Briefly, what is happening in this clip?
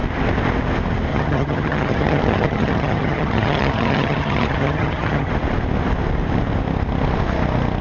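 Yamaha MT-03 motorcycle engine running steadily at road speed, heard from on board, its pitch drifting slightly up and down with the throttle, over road and wind noise.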